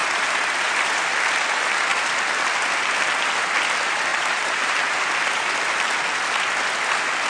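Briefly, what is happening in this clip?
Members of parliament applauding.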